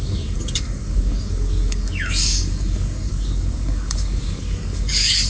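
Wind buffeting the microphone as a heavy low rumble over a crackling wood campfire, whose crackle comes as scattered sharp clicks. Short metallic scrapes about two and five seconds in as a wire grill grate is set down over the fire.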